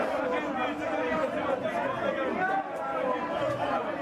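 A loud crowd of football supporters celebrating, many voices shouting over one another without a break.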